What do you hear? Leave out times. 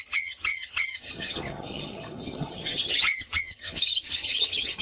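Caged parrots chirping and calling.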